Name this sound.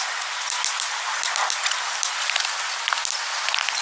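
wooden stake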